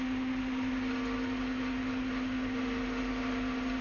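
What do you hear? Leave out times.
Forage harvester running steadily while cutting and chopping standing maize for silage, heard from inside the cab: a loud, even machine drone with a strong steady hum.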